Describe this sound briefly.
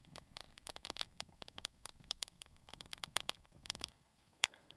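Wood campfire crackling.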